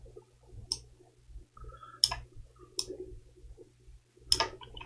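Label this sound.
mouse click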